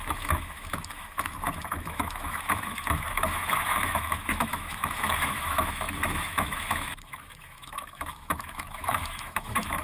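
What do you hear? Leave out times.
Water splashing and slapping against the bow of a Carbonology Atom surf ski as it is paddled through choppy water.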